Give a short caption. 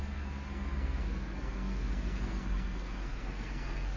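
Wind buffeting the phone's microphone over street traffic on a wet road.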